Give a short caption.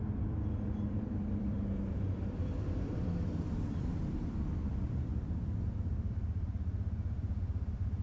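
Hrubetz Hurricane spinning ride running at speed, heard from a seat in one of its cars: a loud, steady rumble.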